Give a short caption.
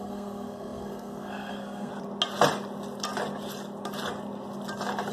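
Stir-fry vegetables frying in a pot over a steady low hum.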